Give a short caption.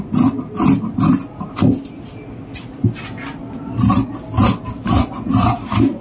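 Fabric shears snipping through velvet cloth on a table.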